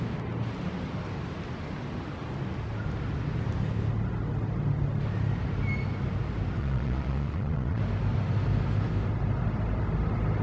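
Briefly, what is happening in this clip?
Green-and-white diesel multiple-unit passenger train running along the track, its engine humming steadily.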